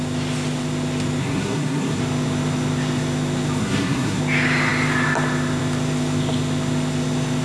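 Steady electrical hum over a faint hiss, with a single short click about five seconds in.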